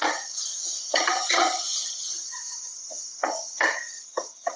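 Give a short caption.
Thick onion-tomato masala frying in a nonstick pan with a steady sizzle while a wooden spatula stirs it, giving many quick scrapes and knocks against the pan.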